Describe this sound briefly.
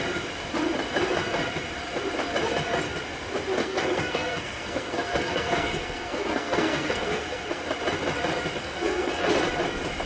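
A long rake of CET coal wagons rolls steadily past at close range: the continuous rumble and clatter of steel wheels on the rails.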